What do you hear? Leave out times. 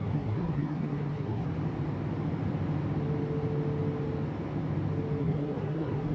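Bombardier Innovia ART 200 metro train standing at the platform with a steady low hum.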